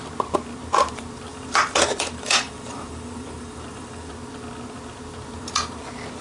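Short plastic clicks and taps from handling a 3D-printed slip-on lens hood on a camera lens: a few small ticks, a sharper click about a second in, a quick cluster around two to two and a half seconds, and one more click near six seconds.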